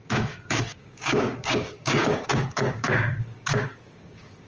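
Knife chopping onions, about ten quick chops at an uneven pace that stop shortly before the end.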